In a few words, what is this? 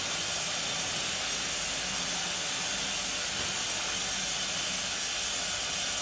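hiss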